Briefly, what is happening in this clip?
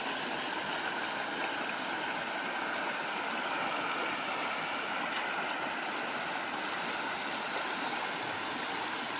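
Shallow mountain stream running steadily over rocks and small cascades.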